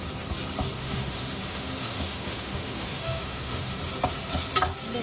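Marinated minced pork and garlic sizzling in hot oil in a pot while being stirred with a wooden spatula. A few sharp clicks near the end.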